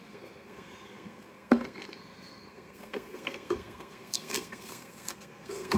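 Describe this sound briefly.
Blue painter's tape being peeled off a mandolin body in short strips, with faint rips and crinkles and light knocks from handling the instrument.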